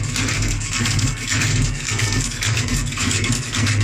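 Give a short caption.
Outsole stitching machine running, sewing a leather sole on with a fast, even stitching rhythm.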